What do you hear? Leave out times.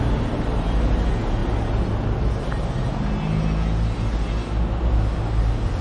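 City street traffic.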